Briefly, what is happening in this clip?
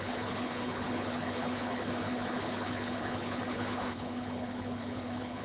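Laser cutter running while it cuts plastic sheet, with its fume extraction fan giving a steady rush of air over a constant hum.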